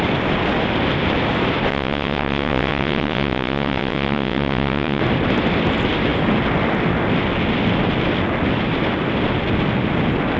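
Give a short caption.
Wind buffeting the microphone of a bicycle-mounted camera on a fast road descent, a loud steady rush.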